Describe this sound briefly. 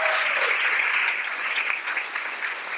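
An audience of a few hundred applauding.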